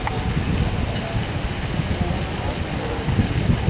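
Steady outdoor background noise with an uneven low rumble, and faint distant voices.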